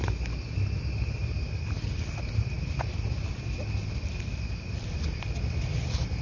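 Crickets trilling steadily over a low rumble, with a few faint clicks and scuffles as two dogs wrestle on artificial turf.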